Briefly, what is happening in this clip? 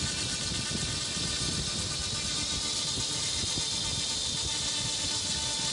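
Handheld laser rust-cleaning unit running as its beam strips rust from sheet metal: a steady, loud hiss over an even machine hum.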